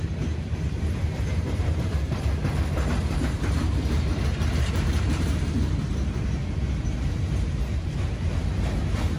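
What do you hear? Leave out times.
Loaded CSX coal train's hopper cars rolling past: a steady low rumble of steel wheels on rail, with a rapid clickety-clack as the wheels cross rail joints.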